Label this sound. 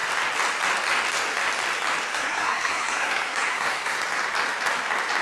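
applause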